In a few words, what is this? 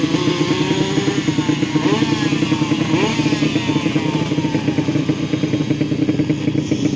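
motorcycle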